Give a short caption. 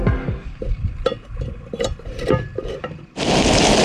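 Two fillets frying in a small frying pan on a camp gas stove: a few light handling clicks.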